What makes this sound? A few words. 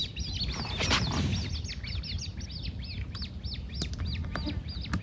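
bird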